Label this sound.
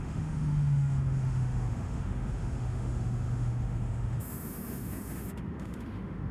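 spray can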